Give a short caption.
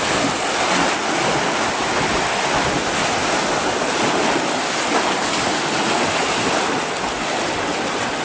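Sea waves washing in and splashing among shoreline boulders: a steady rushing surf that swells and eases.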